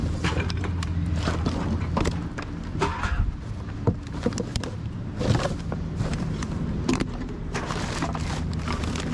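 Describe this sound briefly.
Gloved hands rummaging through a wheelie bin of rubbish: plastic bags and wrappers crinkling and rustling, with scattered knocks and clatters of cans and packaging.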